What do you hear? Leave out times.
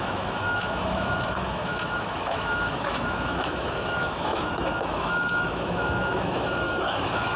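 Vehicle backup alarm beeping steadily, a single high tone repeating at even intervals over a low vehicle rumble. A few sharp knocks and handling clicks are heard.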